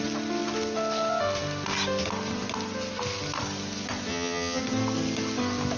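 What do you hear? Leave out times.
A chef's knife chopping on a cutting board.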